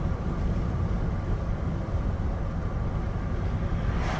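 Steady low rumble of engine and road noise inside a moving vehicle's cab. Just after four seconds in, a brief swish of an oncoming car passing by.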